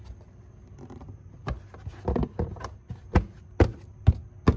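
Plastic engine cover on a BMW 2.0-litre engine being pressed and tapped down onto its mounts: a run of about eight sharp knocks, roughly two a second, starting about one and a half seconds in and loudest toward the end.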